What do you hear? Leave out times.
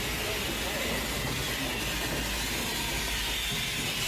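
Steam locomotive sounds.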